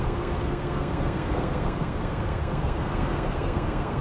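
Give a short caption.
Bus engine and road noise heard from the driver's seat while cruising on a highway: a steady drone with a constant hum.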